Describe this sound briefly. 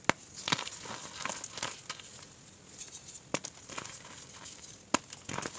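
Hands crushing and crumbling heart-shaped blocks of reformed gym chalk into loose powder: irregular dry crunches and sharp snaps, with softer powdery crumbling between them.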